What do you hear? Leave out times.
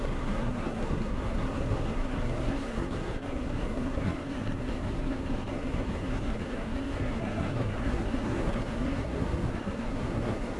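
Bajaj Pulsar NS200's single-cylinder engine running at a steady cruise, its note holding one pitch, under a loud, even rush of wind and road noise.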